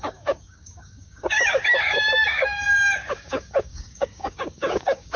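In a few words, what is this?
rooster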